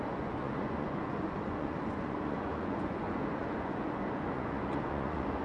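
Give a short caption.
Train running at the station: a steady rumble that dips briefly.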